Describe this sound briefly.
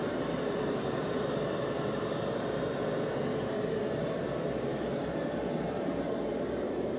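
Loud, steady mechanical drone of unidentified machinery running inside a submarine's engine compartment, a constant low rumble with a few held tones over it. The listener is unsure of its source and wonders whether it is the rumble of boats going by.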